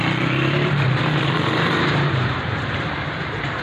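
Street traffic noise with vehicle engines, motorcycles among them, running steadily, easing a little after about two and a half seconds.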